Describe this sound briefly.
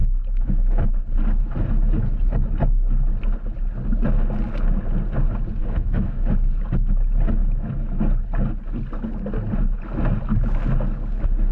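Wind buffeting the microphone of an Optimist dinghy under sail in choppy water, with a constant low rumble. Water slaps and splashes against the hull at uneven intervals.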